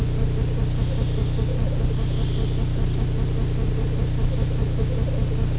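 Male black grouse at a lek: a continuous low bubbling, cooing chorus with an even pulsing, and a faint hiss about two seconds in.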